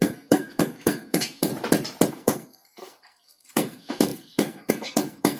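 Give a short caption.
A green bamboo tube knocked repeatedly on a concrete floor to settle its stuffing of fish and fern leaves.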